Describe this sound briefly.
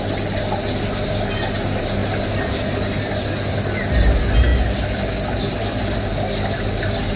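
Steady low hum of an aquarium pump running.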